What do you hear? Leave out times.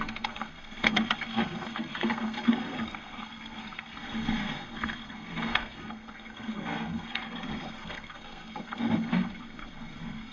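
Water slapping and gurgling against a sailing dinghy's hull as it moves through the river, heard close up from the foredeck. Irregular sharper slaps stand out over a steady wash.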